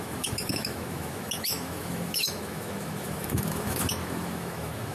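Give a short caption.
Fischer's lovebirds chirping: short, sharp, high-pitched calls, some single and some in quick clusters of several, scattered throughout.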